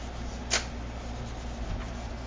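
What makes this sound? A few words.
plastic bag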